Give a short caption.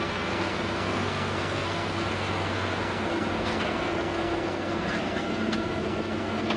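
Farm machinery running steadily under an engine's steady hum.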